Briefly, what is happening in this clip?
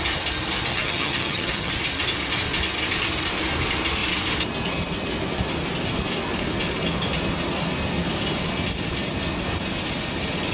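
Steady jet-engine noise of a Boeing 747-400 on the apron, a continuous rumble and rush.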